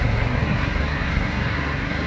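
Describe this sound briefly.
A small engine running steadily.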